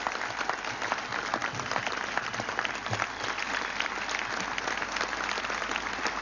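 Large outdoor crowd applauding, steady clapping with some cheering.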